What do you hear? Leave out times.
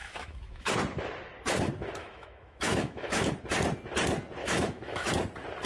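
Gunshots from a competitor shooting a practical-shooting stage: single shots and quick pairs at uneven intervals, with short gaps as he moves between positions.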